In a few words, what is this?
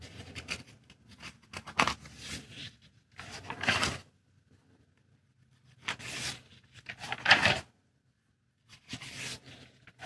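magazine pages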